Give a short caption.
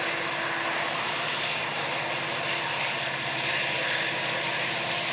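Montana Rail Link helper locomotives, an EMD SD40-2 and an EMD SD70ACe, working hard as they push a loaded coal train upgrade: a loud, steady diesel drone with a constant hum, over the rumble of the train rolling past.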